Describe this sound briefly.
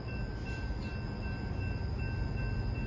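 Low, continuous rumble of a train out of view.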